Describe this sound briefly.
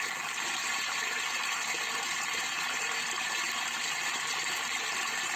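Water jetting from an inlet pipe into a nearly full plastic water drum, a steady splashing gush.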